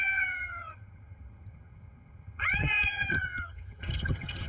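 A cat meowing twice, each call about a second long and rising then falling in pitch. Near the end comes splashing water as the cat wades and swims into the river.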